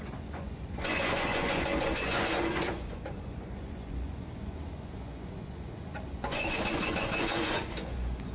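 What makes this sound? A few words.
hydraulic breaker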